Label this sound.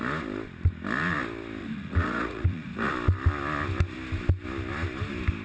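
dirt bike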